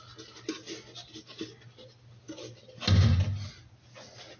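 Plastic parts of a Fluval 306 canister filter being handled and fitted together by hand: light scraping and small clicks, with one louder knock about three seconds in.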